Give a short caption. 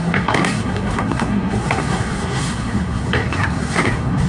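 Parts of an electric grill and its stand being unwrapped from plastic bags and set down on a table: several sharp, irregular clicks and clatters of pieces knocking together.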